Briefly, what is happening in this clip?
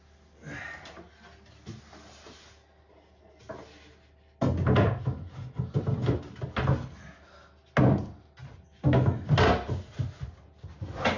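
Plywood cases being handled and packed.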